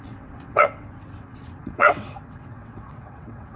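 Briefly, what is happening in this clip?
Young puppies barking.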